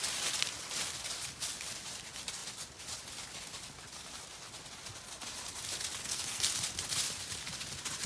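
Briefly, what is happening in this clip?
Footsteps crunching and rustling through dry fallen leaves on the forest floor.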